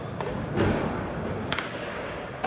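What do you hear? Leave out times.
Skateboard knocking and clacking on a concrete curb and floor, echoing through a large hall.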